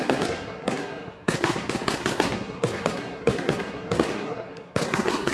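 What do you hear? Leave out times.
Lesli Greater Lion Display Box, a 144-shot 30 mm compound firework battery, firing.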